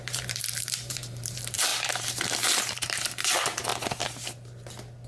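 Plastic-foil wrapper of a 2022 Topps Gypsy Queen baseball card pack crinkling and tearing as the pack is ripped open, in irregular crackly bursts that stop about four and a half seconds in.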